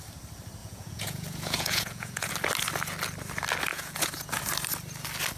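A plastic bag crinkling, with dry leaves and sandy soil rustling and crackling as seeds are tipped out onto the ground. Irregular sharp clicks start about half a second in, over a steady low hum.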